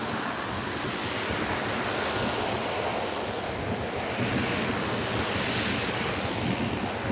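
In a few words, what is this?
turboprop aircraft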